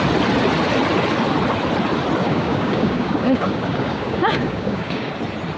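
Steady rush of a nearby forest stream, slowly fading, with a brief rising call about four and a half seconds in.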